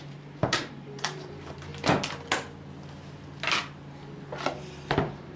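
Plastic ice-cream tub and its lid being handled and emptied into a plastic bowl: a series of about seven sharp plastic clacks and knocks at irregular spacing.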